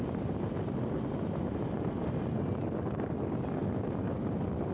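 Motorcycle riding along a road: a steady low rumble of engine, tyres and wind.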